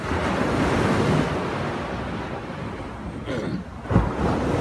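Sea waves breaking and washing up a sandy beach, one surge near the start and another about three and a half seconds in, with wind rumbling on the microphone. A short low thump about four seconds in is the loudest moment.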